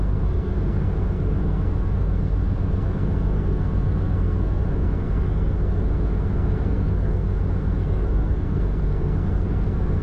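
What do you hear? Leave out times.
Hughes 269 light helicopter in low cruise flight: its four-cylinder piston engine and rotors make a loud, steady drone with a strong low hum that does not change.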